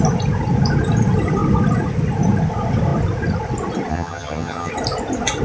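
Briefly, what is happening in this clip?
Water trickling and splashing down mossy rocks in a small natural stream waterfall, running steadily.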